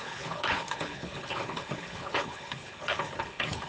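Meat grinder mincing tomato pieces: continuous mechanical grinding with three sharper clicks along the way.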